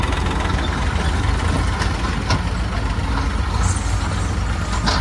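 Diesel engines of a farm tractor and a JCB backhoe loader running steadily: a low, even drone, with a couple of faint clicks about two seconds in.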